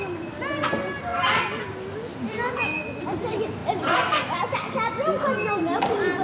borrar - Niños en el parque
Niños de origen marroquí juegan al atardecer en los columpios del parque infantil junto a la carretera. WLD
St Bartomeu del Grau, Spain, 17 July, 21:45